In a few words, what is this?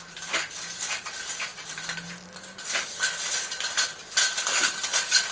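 venetian blind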